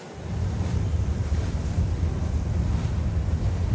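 Wind buffeting the microphone over the rush of water, cutting in suddenly about half a second in as a heavy low rumble with hiss above it.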